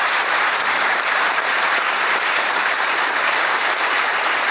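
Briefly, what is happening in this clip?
A large audience applauding steadily.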